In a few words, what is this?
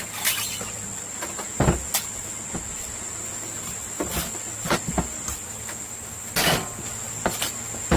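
knife chopping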